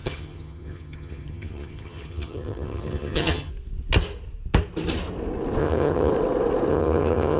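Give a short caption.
Skateboard wheels rolling on rough asphalt.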